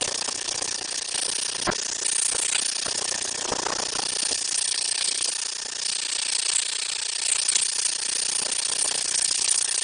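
Propane torch hissing steadily as it chars an oak board, with scattered crackles and clicks from the scorching wood surface.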